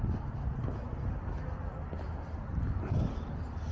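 Footsteps walking on stone paving at a steady pace, over a low steady outdoor rumble.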